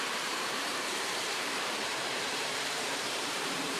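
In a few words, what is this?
freight train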